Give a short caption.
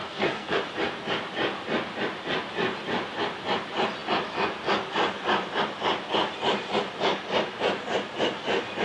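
LMS Fowler 4F 0-6-0 steam locomotive hauling a passenger train.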